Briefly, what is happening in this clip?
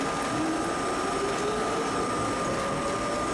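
R32 subway train pulling out of a station and picking up speed.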